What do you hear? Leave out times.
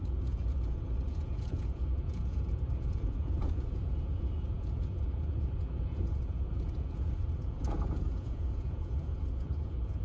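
Steady low rumble of a moving vehicle, with a few brief knocks along the way.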